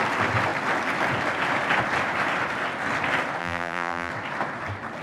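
Audience applauding, fading away over the last second or so.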